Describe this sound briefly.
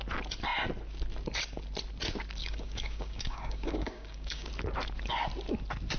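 Close-miked eating sounds: wet chewing, lip smacks and sucking as meat is gnawed off a roasted rib bone, a quick run of short smacky clicks. A steady low hum sits underneath.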